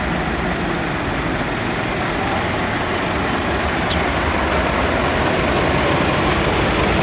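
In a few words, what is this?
engine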